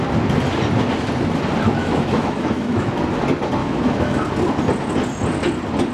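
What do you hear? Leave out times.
Onboard running sound of a JR Kyushu 415 series 500-subseries electric multiple unit under way, heard inside the passenger car: a steady rumble of wheels on the rails with the clack of rail joints.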